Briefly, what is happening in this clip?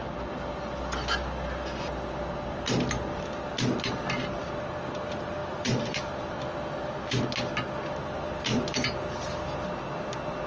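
Spring-loaded desoldering pump (solder sucker) snapping as it is fired to pull solder off the chip's pins.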